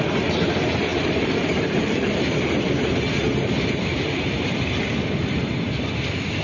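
Freight train of loaded open wagons rolling past at close range, a steady loud rumble of wheels on rails.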